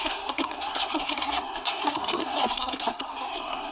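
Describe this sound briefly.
Birds chirping and calling, many short calls scattered throughout, over a steady background noise.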